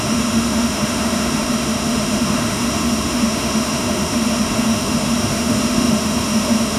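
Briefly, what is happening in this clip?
Old Vaillant combi boiler firing, its burner running at full rate while the burner gas pressure is being set: a steady rushing noise with a low hum.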